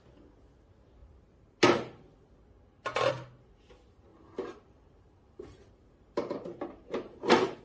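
Clear plastic food steamer tiers and lid being lifted off and handled, giving a series of knocks and clatters, the loudest about one and a half seconds in and near the end.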